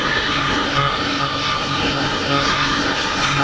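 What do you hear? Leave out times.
Steady, loud rushing noise of a train running.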